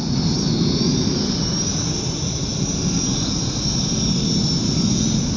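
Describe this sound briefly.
Mould King 33043 Super F micro quadcopter's motors and propellers whining in flight, the high pitch wavering up and down as the throttle changes.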